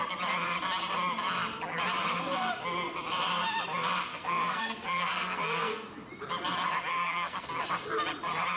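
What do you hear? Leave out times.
A flock of white domestic geese honking almost without pause, many calls overlapping, as they squabble on the water.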